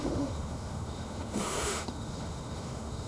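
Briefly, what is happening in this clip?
Eating sounds: wooden chopsticks clicking and scraping in a metal can of rice, with chewing, over steady insect trilling.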